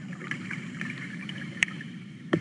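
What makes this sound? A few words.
boat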